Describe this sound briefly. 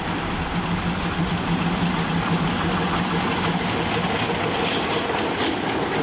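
Metre-gauge steam train passing close by: the locomotive and its historic carriages running past.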